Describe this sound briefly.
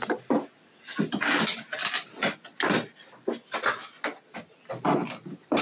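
Wooden shake siding being pried off a wall with a small pry bar: a run of irregular short knocks and cracks of wood.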